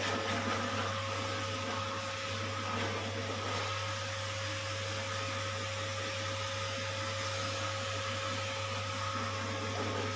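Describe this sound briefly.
Pet grooming forced-air dryer blowing through its hose onto a dog's coat: a steady rush of air with an even motor whine and low hum that never changes.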